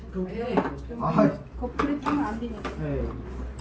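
Chopsticks and utensils clinking and tapping against bowls, plates and the stew pot as people eat at a table, in a string of short irregular clicks, with low voices in between.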